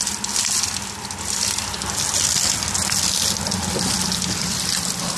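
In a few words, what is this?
hose water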